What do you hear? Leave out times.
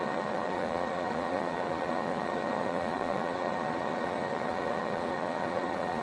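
Eureka ESP self-propelled upright vacuum cleaner running steadily while standing still: an even, unbroken noise of motor and airflow with a faint steady high whine through it.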